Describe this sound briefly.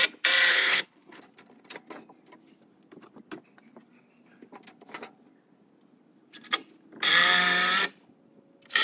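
Cordless power drill running into a timber deck beam in about five short bursts.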